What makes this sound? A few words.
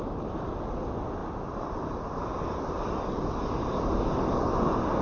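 surf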